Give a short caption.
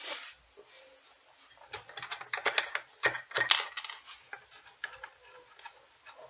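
Handling noise from a Meteoro Atomic Drive guitar amplifier's metal chassis and cabinet as it is worked on.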